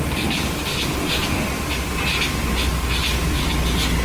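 Black pen scratching on paper in a string of short, quick strokes, about two to three a second, drawing rows of small overlapping scale shapes. Faint.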